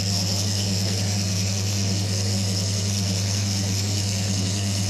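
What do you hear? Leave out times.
Timken-style friction tester's electric motor running steadily, a loud, even low hum with a constant high hiss over it.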